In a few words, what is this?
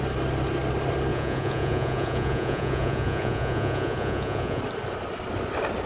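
motor scooter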